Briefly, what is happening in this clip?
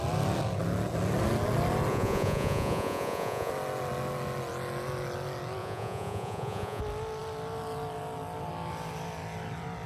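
Economy-class V8 demolition derby cars running and revving hard, engine pitch climbing again and again as they accelerate into each other, settling into a steadier engine drone over the last part.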